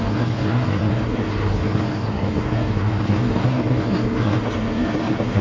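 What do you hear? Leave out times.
Double-stack container cars of a Union Pacific intermodal freight train rolling past close by: a steady, loud rumble of steel wheels on rail.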